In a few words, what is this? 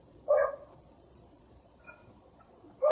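animal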